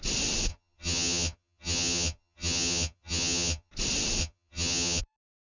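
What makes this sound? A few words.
spray bottle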